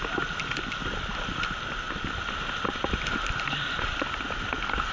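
Heavy rain falling on a river: a steady hiss of rain on the water, with many small, scattered taps of drops close by.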